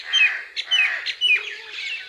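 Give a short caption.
Many small birds chirping and twittering in a dense, busy chorus.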